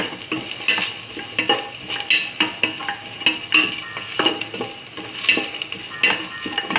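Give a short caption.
A spatula scraping and tapping against a metal pan as sliced onions, shallots and garlic are stirred in hot oil, with a light sizzle underneath.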